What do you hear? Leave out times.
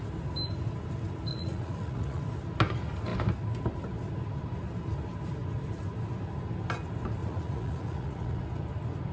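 Caramel sizzling in a frying pan as it is stirred with a wooden spatula, with a few sharp taps of the spatula on the pan.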